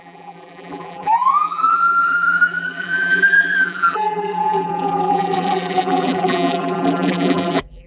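Fire apparatus sirens in quick edited cuts: a fire command car's siren rising in a wail, then a ladder truck's siren falling slowly in pitch over its engine and road noise. The sirens are loud.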